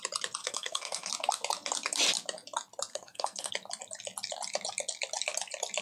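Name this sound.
clicking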